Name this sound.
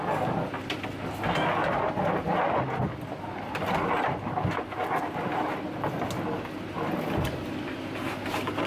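metal frame parts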